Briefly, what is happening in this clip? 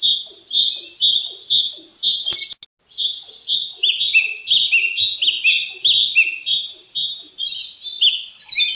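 Birds chirping.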